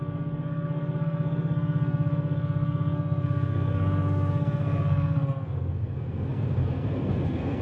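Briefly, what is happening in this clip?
Irish Rail 071 class locomotive's EMD 12-645 two-stroke diesel engine running steadily as it approaches and passes close by, its note growing louder.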